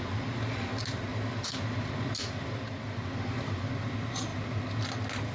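A handheld lighter struck about six times at uneven intervals, sharp clicks over the steady low hum of a portable monoblock air conditioner running on its second fan stage.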